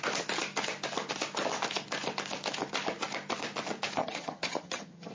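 A deck of cards being shuffled by hand: a fast, irregular run of light card clicks and slaps that stops about five seconds in. Near the end, a softer rustle as cards fall out onto the table.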